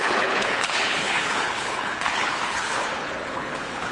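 Ice hockey play: several sharp clacks of sticks and puck in the first second and another about two seconds in, over steady rink noise of skates and players on the ice.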